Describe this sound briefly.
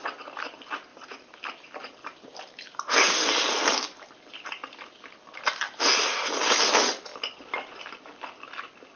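Close-up mouth sounds of a person eating black bean sauce instant noodles: continuous wet chewing and smacking clicks.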